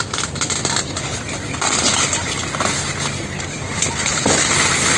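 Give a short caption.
Corn leaves and husks rustling, crackling and tearing as ears of corn are picked from the stalks by hand.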